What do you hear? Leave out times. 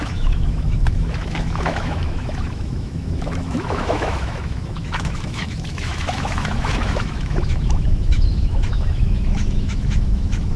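A hooked common carp splashing and thrashing in shallow water as it is played in and grabbed by hand, in irregular bursts of splashing and sloshing over a steady low rumble.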